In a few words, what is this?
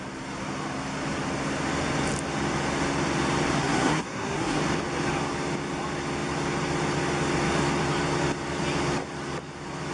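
motorboat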